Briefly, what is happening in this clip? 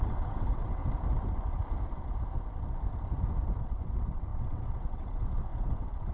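A motorcycle on the move: wind buffeting the camera microphone in a steady, fluttering low rumble over engine and road noise.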